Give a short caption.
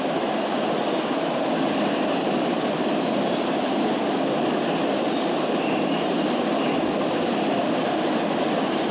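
Steady, even rushing noise with no change in level.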